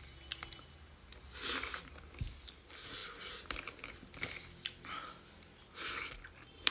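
A person chewing and eating rice and meat curry with the hand, close to the microphone: scattered small clicks and a few short rustling noises.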